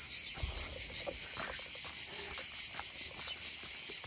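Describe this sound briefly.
A steady, high-pitched chorus of insects buzzing.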